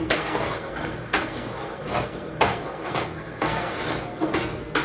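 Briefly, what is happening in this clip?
Chopped onion being scraped off a plastic cutting board into a cooking pot.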